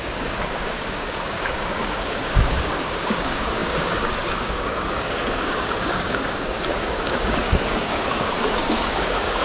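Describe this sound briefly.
Shallow creek water rushing over rocks, a steady flowing sound.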